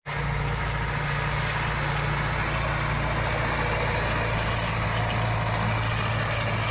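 Tractor engine running steadily at constant speed, a low even engine note with no revving, cutting in abruptly just after the start.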